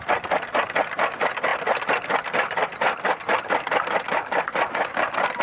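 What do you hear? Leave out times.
Bull-powered gear toka machine (chaff cutter) chopping green fodder: the flywheel's blades cut the stalks in a rapid, even chopping rhythm.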